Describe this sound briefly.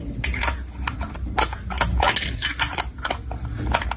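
Hampden 'Dueber' grade 18-size, 15-jewel pocket watch movement running, ticking faintly and evenly.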